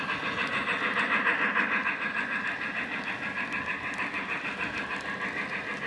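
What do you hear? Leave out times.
O gauge model train running on its track: a steady rolling, whirring noise with a fast, even clicking from the wheels as the locomotive and passenger cars pass.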